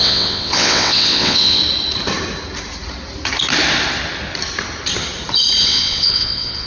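Badminton rally: rackets striking the shuttlecock every one to two seconds, each hit echoing through a large hall, with high sneaker squeaks on the hard floor between hits.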